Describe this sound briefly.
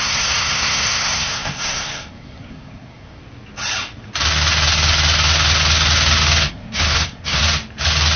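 Small Lego Technic electric motors whirring through their gearing as the RC hooklift's arm swings and folds down.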